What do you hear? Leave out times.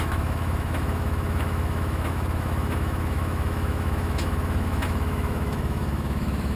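Heavy diesel truck engine idling steadily.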